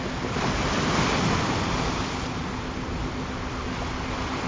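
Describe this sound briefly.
Recorded ocean surf.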